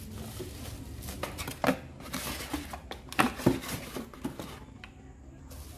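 Plastic bags crinkling and a cardboard box and insert rustling as plastic-wrapped speakers are handled and lifted out of their packaging, with several sharp knocks of cardboard around the middle; quieter in the last second or so.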